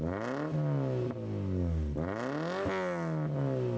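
1990 Toyota Sera's 1.5-litre inline-four revved twice from idle, its pitch climbing and falling back each time: a short blip, then a longer rev about two seconds in. A sharp click comes at the top of the second rev.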